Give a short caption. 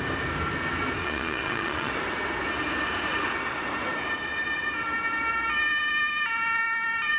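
Several German emergency-vehicle two-tone sirens (Martinshorn), each alternating between a high and a low note, sounding together out of step over road traffic noise.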